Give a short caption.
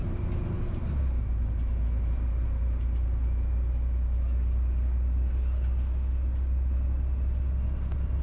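Bus driving along a snowy road: a steady low engine drone with tyre and road noise, and a faint whine that slides up and down in pitch.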